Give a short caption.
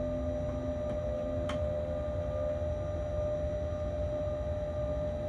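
Freight locomotive cab while running.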